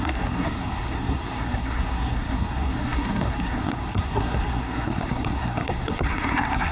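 A few short, sharp clicks over a steady low hum, the loudest about six seconds in.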